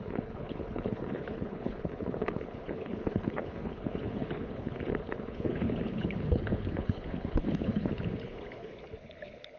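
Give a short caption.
Underwater ambience picked up by a camera.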